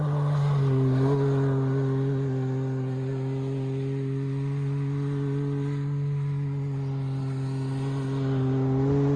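Can-Am Maverick X3 side-by-side's turbocharged three-cylinder engine held at high, steady revs as the machine slides around on studded tyres on lake ice. The pitch dips slightly about half a second in and climbs a little again near the end.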